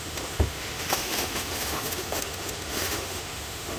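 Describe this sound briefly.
Light rustling of a plastic bread bag and soft handling sounds as slices of white bread are taken out and laid down.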